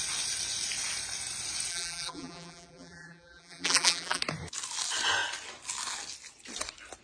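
Hot oil sizzling steadily in a deep fryer as fried crappie fillets are lifted out. After that, crisp crunching bites and chewing of the fried fish, loudest about three and a half to four and a half seconds in.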